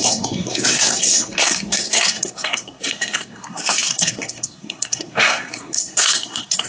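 Long-tailed macaque biting into and chewing a mango held in its hands: irregular wet crunches and smacks.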